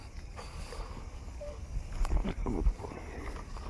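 Knocks and scuffs of a red plastic bucket holding water as it is handled and lowered to the shallow water's edge to release small fish, loudest between about two and three seconds in. A low wind rumble on the microphone runs underneath.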